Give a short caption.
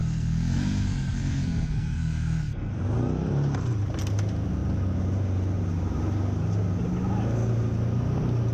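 Side-by-side UTV engine heard from on board, revving up and down as it drives a rough dirt trail.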